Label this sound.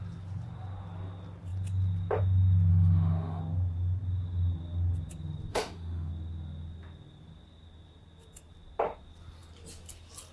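darts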